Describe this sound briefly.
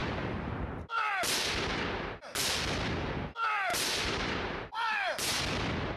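Civil War field cannons firing, one loud boom after another: about a dozen shots, each with a long fading rumble. Each rumble is cut off abruptly as the next shot starts.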